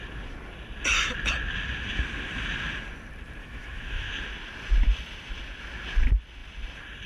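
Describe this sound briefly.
Wind rushing over the camera microphone, swelling and fading.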